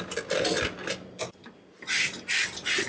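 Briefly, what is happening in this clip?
A clear plastic pack of paper air fryer liners being handled, rustling.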